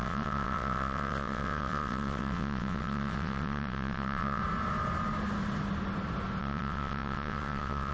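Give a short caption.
Motorcycle engine running at a steady cruise, its note rising and dipping slightly with the throttle, over a constant low rumble of wind and road noise.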